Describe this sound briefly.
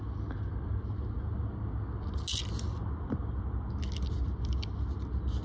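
Australian one-dollar coins handled by fingers on a rubber mat: short sharp clicks and scrapes.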